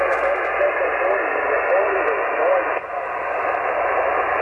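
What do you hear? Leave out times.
Single-sideband voice of a distant station coming through an HF transceiver's speaker, weak and buried in steady band hiss, as the signal fades down.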